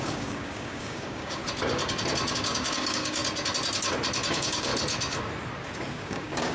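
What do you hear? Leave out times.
Steel studs being threaded and tightened into a steel bench frame: metallic clicks, scrapes and handling knocks, with two runs of rapid, evenly spaced clicking as the studs are turned.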